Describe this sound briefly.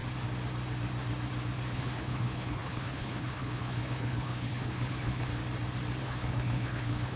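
A 2008 Honda CBF600's fuel-injected inline-four engine idling steadily with third gear engaged.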